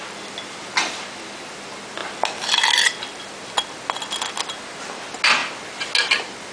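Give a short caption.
Metal knife and spoon scraping and knocking against a metal serving tray while a slice of künefe is lifted onto a glass plate: a handful of separate scrapes and sharp clinks with quiet gaps between.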